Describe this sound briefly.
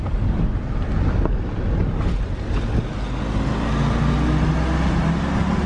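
Engine and road noise heard from inside a moving vehicle.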